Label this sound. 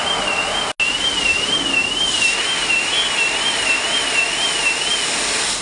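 car alarm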